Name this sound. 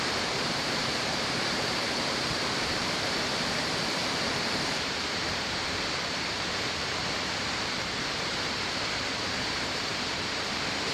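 rushing water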